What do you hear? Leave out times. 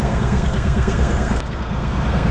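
Boat engine running steadily at low trolling speed, a constant low hum.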